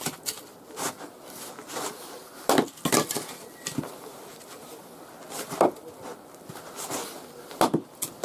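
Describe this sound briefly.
Axe splitting firewood on a chopping block: about twenty sharp, irregular chops and knocks, a few of them much louder than the rest.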